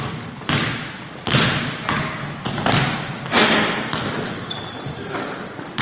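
Basketball bouncing on a hardwood gym floor as it is dribbled, in irregular echoing thuds about once a second, with a few short high squeaks in between.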